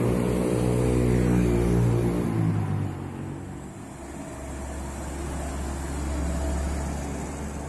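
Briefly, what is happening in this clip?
Trucks driving past one after another, each engine growing louder as it comes near and fading as it goes.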